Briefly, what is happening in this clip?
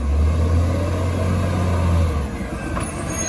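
Recycling collection truck working its route: the engine runs steadily under repeated clattering knocks and crashes of recyclables being dumped into the truck.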